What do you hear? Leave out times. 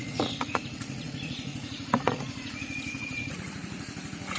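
A steady low engine hum from a motor running at a distance.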